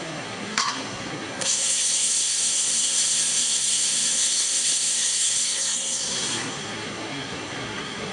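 Laser welding head welding a wire spring to a metal plate: a steady hiss starts about a second in, runs for about four and a half seconds and stops. A short click comes just before it, over a steady low machine hum.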